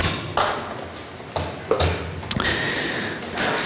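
About six faint, scattered clicks and taps of buttons and equipment being handled as a projection device is switched on and set up.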